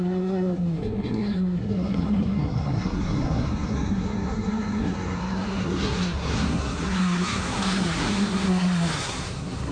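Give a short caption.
Abarth 124 Rally car's turbocharged four-cylinder engine driven hard on a rally stage, its pitch climbing and dropping again and again through quick gear changes.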